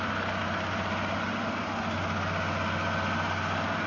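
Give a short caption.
Caterpillar 950F wheel loader's six-cylinder diesel engine running close up, its revs rising and falling as it works.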